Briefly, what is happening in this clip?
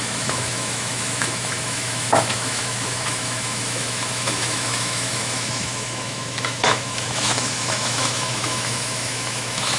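Tofu frying in olive oil in a skillet, a steady sizzle. Three sharp knocks of a knife on a cutting board as tofu is sliced.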